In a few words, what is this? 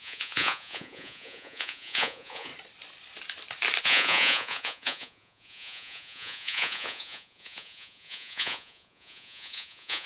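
plastic packaging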